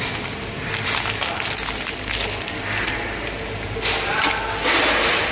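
Plastic film wrapped around bundles of dried noodles crinkling and rustling as they are handled, over a steady low machine hum.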